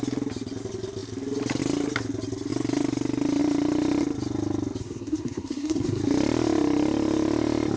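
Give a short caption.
Kayo pit bike's single-cylinder four-stroke engine running under way, exhaust through what the rider takes for a straight-through muffler.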